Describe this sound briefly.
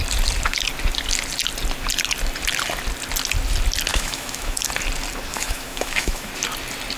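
A person chewing casserole close to a headset microphone, with irregular mouth clicks throughout.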